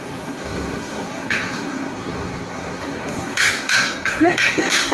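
Sharp clinks and knocks of kitchen utensils striking each other and the floor, a single knock early and then a quick irregular series starting about three and a half seconds in.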